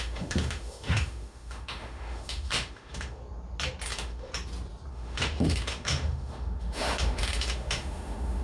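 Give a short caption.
A click-type torque wrench ratcheting on the camshaft bolt of a Gen 3 392 Hemi as the bolt is tightened toward its 90 ft-lb spec. A few separate clicks and knocks come first.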